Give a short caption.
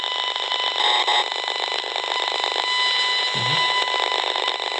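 Esmog Spion high-frequency detector's speaker giving out a loud buzzing hiss with steady whistling tones.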